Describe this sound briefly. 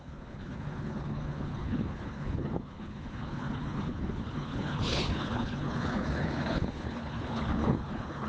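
A motor vehicle engine running steadily with road noise.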